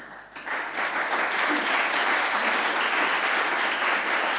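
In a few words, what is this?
applause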